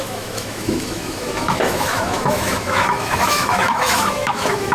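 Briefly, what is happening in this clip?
Two plastic ladles stirring tteokbokki in thick sauce in a large round steel pan.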